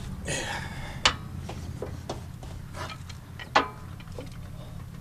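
Clicks and knocks of a garden tractor's belt and pulleys being handled as the belt is stretched over a pulley, with two sharper knocks about one and three and a half seconds in, over a steady low hum.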